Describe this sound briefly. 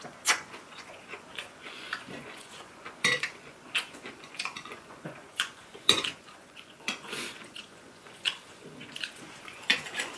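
Metal chopsticks clicking and scraping against a ceramic plate at irregular intervals, mixed with close-up chewing of crunchy fried sweet-and-sour pork.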